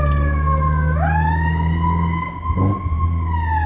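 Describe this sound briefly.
Fire-response vehicle's siren wailing: each cycle jumps up quickly in pitch.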